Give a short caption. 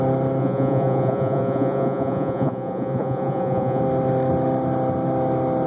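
A 260 hp V8 boat engine running at speed under way.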